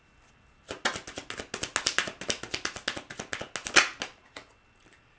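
A deck of cards shuffled by hand: a quick run of card clicks and slaps starting about a second in, with one louder slap about four seconds in.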